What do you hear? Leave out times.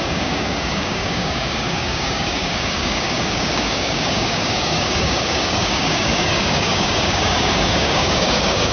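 Long Creek Falls, a waterfall, with the creek below it.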